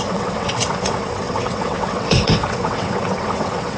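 Metal tongs clicking against a cooking pot, then two sharp metal knocks a little over two seconds in, over a steady simmering hiss from the pot on the stove.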